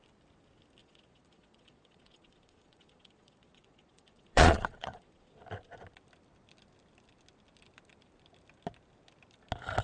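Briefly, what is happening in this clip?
Underwater sound picked up by a camera mounted on a speargun: a faint crackling hiss with scattered small ticks, broken by four sharp knocks.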